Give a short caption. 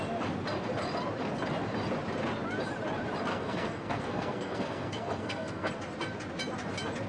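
Wooden passenger carriages of a 2 ft 6 in narrow-gauge steam train rolling slowly along the track, a steady rumble with the wheels clicking over rail joints and points.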